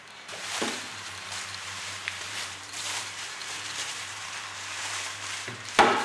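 Plastic wrapping rustling and crinkling as an aluminium pannier is pulled out of its cardboard box, with two sharp knocks close together near the end, the loudest sounds.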